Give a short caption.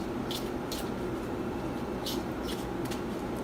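Oracle cards being handled and drawn from a deck: about half a dozen light clicks and taps scattered through.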